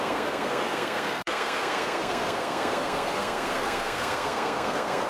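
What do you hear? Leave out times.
Steady wash of sea surf on the shore.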